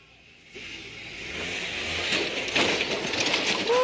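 Polaris Ranger side-by-side's engine revving as it climbs a rock ledge, growing steadily louder from about a second in, then the vehicle rolling over with clattering impacts and people shouting near the end.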